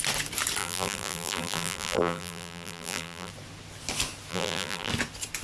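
Tarot cards being shuffled and handled: irregular light snaps and taps, with one sharper snap about two seconds in and a quieter stretch after it.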